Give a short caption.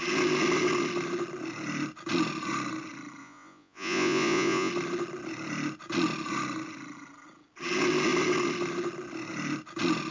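Brown bear roaring.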